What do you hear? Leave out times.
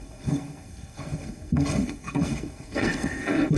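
Irregular rustling of fluffy paper hamster bedding being handled, with scattered light clicks and knocks and a couple of louder bursts.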